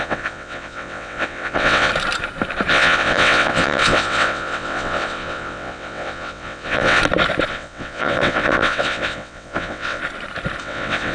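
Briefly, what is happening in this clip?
Mountain bike rolling fast down a dirt trail, its frame and parts rattling steadily with repeated sharp clattering knocks as it goes over bumps.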